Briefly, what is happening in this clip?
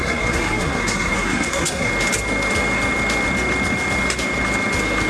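Steady cockpit noise of a twin-engine airliner taxiing slowly at idle power: a constant high whine over a dense low rumble, with a few faint clicks.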